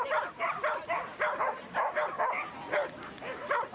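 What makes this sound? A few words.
dog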